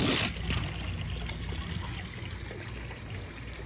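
Water running down a wet plastic slide, with a brief louder rush about the first half-second, then a steady trickle that fades out near the end.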